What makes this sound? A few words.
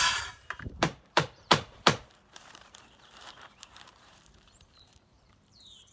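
hammer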